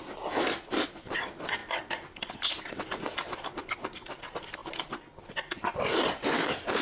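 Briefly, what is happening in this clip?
Close-miked eating sounds.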